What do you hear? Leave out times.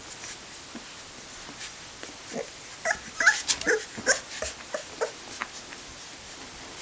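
Young Boxer puppies whimpering and squeaking in short, high cries as they tussle.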